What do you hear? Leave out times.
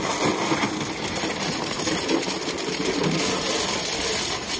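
Twin-shaft industrial shredder running under load, its cutter discs crushing refrigerator plastic, foam and metal with loud, continuous cracking and crunching.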